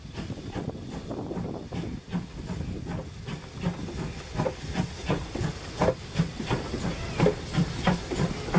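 GWR 2800-class 2-8-0 steam locomotive running slowly past close by: steam hissing, with a regular beat about two a second that grows louder as the engine draws level.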